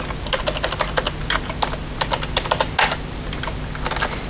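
Typing on a computer keyboard: a run of quick, irregular keystrokes, with one harder keystroke about three seconds in.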